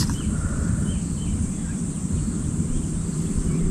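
Outdoor ambience on open water: a low steady rumble, a constant high-pitched hiss, and a few faint, scattered bird chirps, one sharper chirp just after the start.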